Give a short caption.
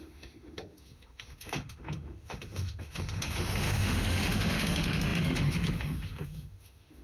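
A few handling clicks and knocks.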